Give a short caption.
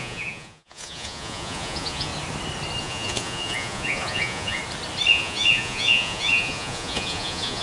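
Woodland songbirds chirping and trilling.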